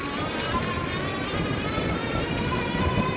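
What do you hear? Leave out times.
Electric hub motor whining under a full-throttle acceleration, the whine climbing steadily in pitch as speed builds, with wind rushing over the microphone and growing louder.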